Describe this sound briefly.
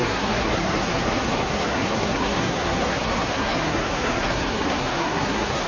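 Steady rushing water, a continuous even roar like a waterfall or fast stream, with no change in level.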